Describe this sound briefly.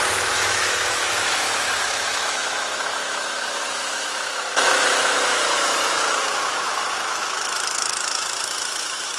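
Homemade SM-002 tracked snowmobile with a 20-hp Lifan engine driving away through deep, unpacked snow. The engine fades as it moves off into the distance.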